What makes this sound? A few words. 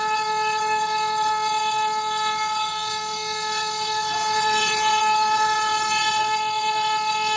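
train horn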